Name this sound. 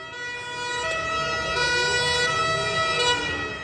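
siren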